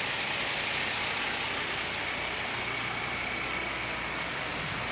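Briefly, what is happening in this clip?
Heavy diesel engine of a dump truck running steadily, with street noise, growing gradually louder.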